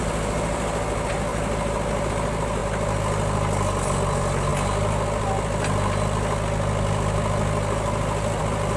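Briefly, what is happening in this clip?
Diesel engines of a JCB backhoe loader and a farm tractor running steadily at low speed as the backhoe digs and loads soil.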